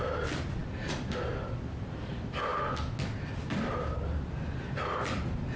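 A man breathing hard through a set of push-ups: repeated sharp, effortful exhales and gasps, about one every second or so, the strongest about two and a half and four and a half seconds in.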